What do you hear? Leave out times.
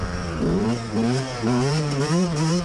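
Motorcycle engine revving up and down over and over.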